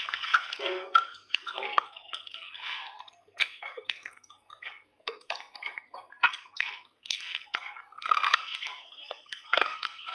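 Chunks of clay being eaten: crunching as pieces are bitten and chewed, and crumbling as more are broken apart with the fingers, in an irregular run of short crisp crackles.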